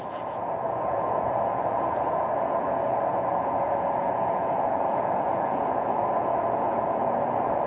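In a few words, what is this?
train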